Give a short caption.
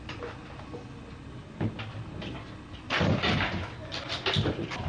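Bike Friday folding bicycle being folded by hand: a series of clunks and knocks from the frame and its parts.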